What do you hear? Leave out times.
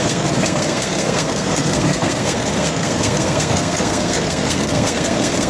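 Rapier weaving looms running, a loud, steady, rapid mechanical clatter of repeating beats.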